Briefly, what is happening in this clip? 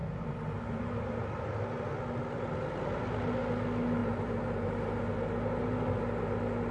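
Caterpillar hydraulic excavator's diesel engine running steadily while it digs.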